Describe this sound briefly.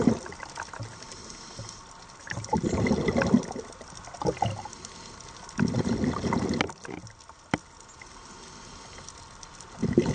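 Scuba diver's regulator breathing heard underwater.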